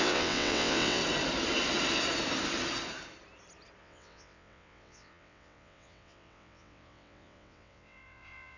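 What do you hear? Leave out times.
Amtrak passenger train's locomotive horn sounding the grade-crossing pattern (long, long, short, long).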